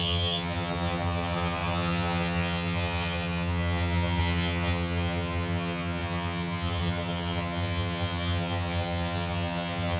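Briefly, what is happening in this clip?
A line of tractors driving past one after another, their diesel engines running steadily with a low note that shifts as each one passes.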